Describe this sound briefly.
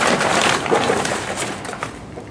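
Hand trowel scooping and scraping potting soil into a plastic planter.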